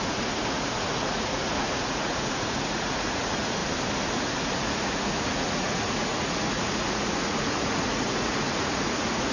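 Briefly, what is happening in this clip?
Steady roar of whitewater pouring over the creek's bedrock drops.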